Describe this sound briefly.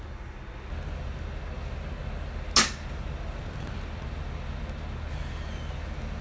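Kitchen work over a steady low hum.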